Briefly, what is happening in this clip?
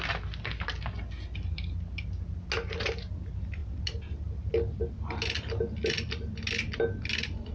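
Metal hand tools clinking and clanking: a socket and wrench being set onto and worked on the flywheel bolts of a Peugeot 504 diesel engine. It comes as a series of sharp, irregular clicks and knocks.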